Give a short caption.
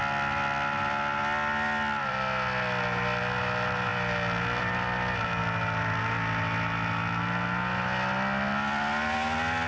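2015 Yamaha R1's crossplane inline-four engine heard onboard, held in third gear, its revs rising and falling over and over as the throttle is opened and closed through the bends, over a steady rush of wind.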